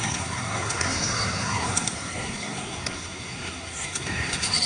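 Small birds chirping in the open air, with short high chirps and whistled notes that slide in pitch. Underneath are a low steady hum and a few faint clicks.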